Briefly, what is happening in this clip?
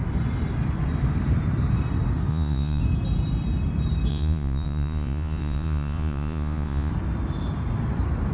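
Heavy city road traffic passing close by.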